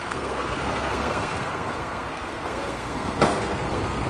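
Scooter on the move: a steady engine hum under rushing wind and road noise on the microphone, with one brief knock about three and a half seconds in.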